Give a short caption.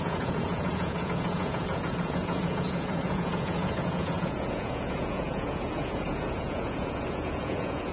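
Dasmesh 912 combine harvester running steadily under load while cutting and threshing rice: a continuous diesel engine drone mixed with the clatter of the machinery and a steady high-pitched whine.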